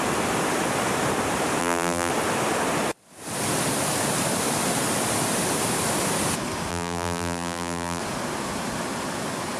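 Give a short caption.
Waterfall and whitewater rapids pouring over rock ledges: a loud, steady rush of water.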